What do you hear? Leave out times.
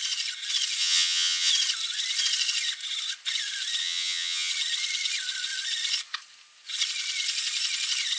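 Heavy-duty leather sewing machine stitching two layers of a leather holster together.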